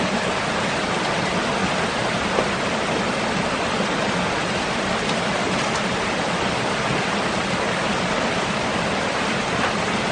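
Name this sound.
stream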